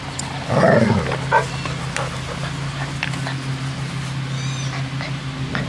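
Golden retriever puppies playing with their mother, one giving a short loud yelp about a second in, followed by scattered small squeaks and yips. A steady low hum runs underneath.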